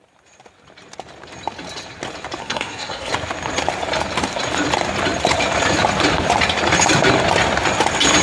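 Horses' hooves clip-clopping on a hard street, a horse-drawn carriage passing. It fades in from silence about half a second in and grows steadily louder.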